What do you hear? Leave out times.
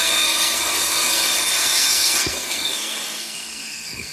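Corded circular saw cutting through grooved plywood siding, a loud steady sawing noise.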